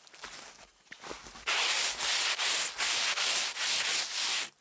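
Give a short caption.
Fresh snow being brushed off the side of a black bin by a gloved hand.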